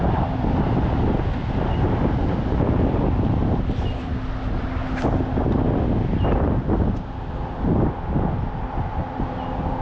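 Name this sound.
trolling motor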